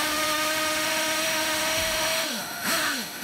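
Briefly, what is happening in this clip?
1/8-scale nitro RC buggy's small glow-fuel engine running at a steady high idle.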